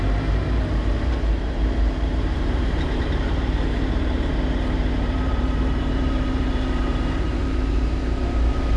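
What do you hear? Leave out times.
Heavy paving equipment and dump trucks running, with wind buffeting the microphone.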